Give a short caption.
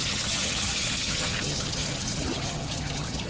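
Skin-on pigfish frying face down in oil in a hot pan on a gas stove.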